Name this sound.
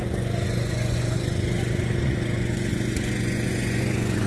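lawn mower engine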